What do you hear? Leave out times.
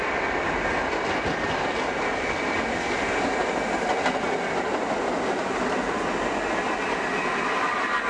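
A train running past, with the steady rumble and clatter of wheels on rails and a thin high wheel squeal at times.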